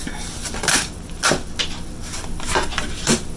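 A tarot deck being shuffled and handled by hand: sharp card snaps scattered through, with a softer fluttering stretch from about a second in, before a card is laid on the table.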